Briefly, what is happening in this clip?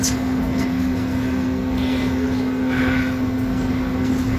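Trolleybus cabin while riding: a steady electric hum runs throughout.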